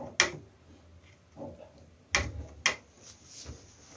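Fingernails picking and scratching at a warranty sticker on a battery case: a handful of faint, irregular clicks and scrapes.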